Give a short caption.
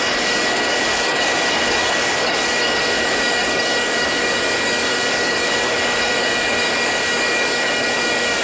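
Wing Wing Z-84 flying wing's electric pusher motor and propeller whining at a steady pitch in flight, with wind rushing over the onboard microphone.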